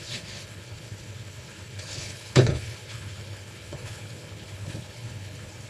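Peanuts and cooking sugar being stirred in a pan with a wooden spatula: soft scraping and rattling of the nuts over a faint sizzle, with one sharp knock of the spatula against the pan near the middle and a couple of lighter ticks after it. The sugar coating is still cooking and has not yet browned.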